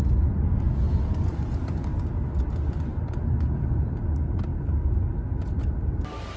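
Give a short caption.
Steady low road rumble inside a moving car's cabin at highway speed, with tyre and engine noise.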